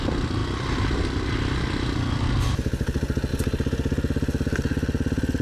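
A motorcycle engine running while riding on a dirt track. About two and a half seconds in it changes abruptly to a green dirt bike's engine running with a rapid, even beat.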